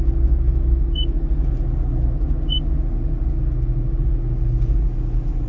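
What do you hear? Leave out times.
2025 Toyota Corolla idling, heard from inside the cabin as a steady low hum.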